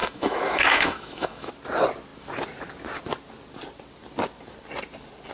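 Close-miked eating: a bite about half a second in, then chewing and crunching of grilled pork belly wrapped in kimchi, heard as a string of short wet clicks.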